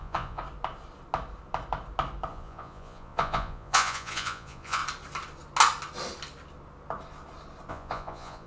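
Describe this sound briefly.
Chalk writing on a chalkboard: a quick run of taps and short strokes as figures are written.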